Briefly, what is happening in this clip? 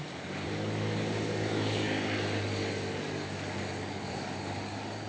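An engine droning past.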